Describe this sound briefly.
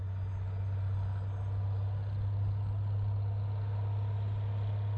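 Narrow-gauge diesel locomotive (Gartell Light Railway Bo-Bo No. 1) running past, its engine giving a loud, steady low drone as it hauls its coaches.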